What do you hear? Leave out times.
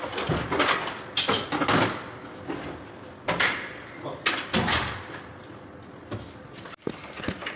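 Irregular knocks, clicks and short scrapes from hands working on the plastic casing and parts of a split air-conditioner's indoor unit, reassembling it.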